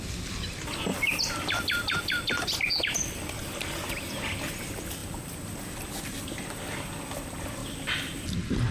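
A bird calling: a quick run of about six short, falling chirps between about one and a half and three seconds in, over low outdoor background noise.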